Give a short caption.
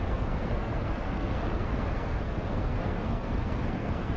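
A large waterfall in heavy flood, a steady, unbroken rushing noise that is heaviest in the low end.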